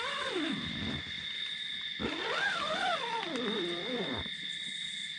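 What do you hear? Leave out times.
Night insect chorus, a steady high trill, with two long animal calls from a wild animal.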